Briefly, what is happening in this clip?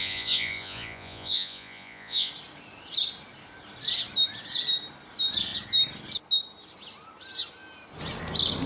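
Small garden songbirds chirping and twittering in a rapid run of short, high calls.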